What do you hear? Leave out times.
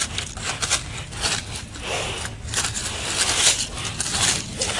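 Fallen leaves rustling and crunching underfoot or under hand, in irregular bursts.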